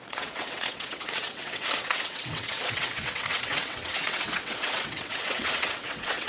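Crinkly plastic toy packaging being handled and worked open in the hands, a continuous run of small crinkles and crackles.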